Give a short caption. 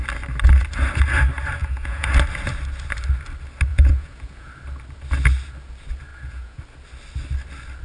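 Muffled low rumble with frequent knocks heard through a helmet camera's case on a Yamaha YZ250F dirt bike ride over a rocky trail.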